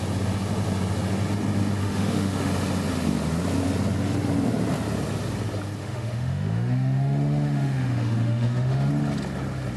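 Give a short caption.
Engine of a Tinger tracked amphibious ATV being driven over rough ground, its note rising and falling again and again as the throttle is worked.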